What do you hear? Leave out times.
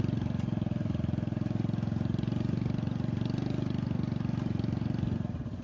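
Small motorcycle engine running steadily while riding along a dirt track, easing off briefly a couple of times.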